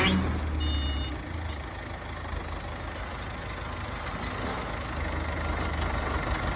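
A heavy vehicle's engine running at low revs, with one short high beep about a second in.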